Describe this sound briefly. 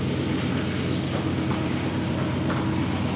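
Loaded coal train rolling slowly past, its car wheels clicking over the rails.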